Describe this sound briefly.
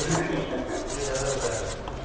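A cleaning brush scrubbing a laptop motherboard around the USB ports.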